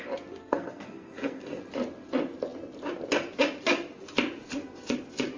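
Two metal forks shredding a fork-tender pressure-cooked pork roast against a plastic cutting board: repeated, irregular scraping and tearing strokes, a few each second, with light clicks of the tines on the board.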